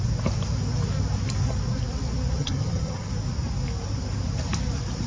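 Steady high-pitched drone of insects, with a few faint sharp clicks scattered through it.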